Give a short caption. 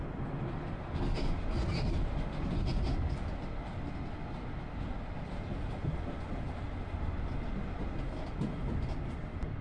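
London Underground Jubilee line train heard from inside the carriage as it runs over the crossover points onto the northbound line.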